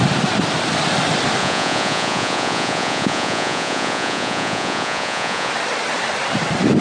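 Small ocean waves breaking and washing up a sandy beach, a steady hiss of surf. A few brief low thumps of wind on the microphone, and stronger wind buffeting the microphone near the end.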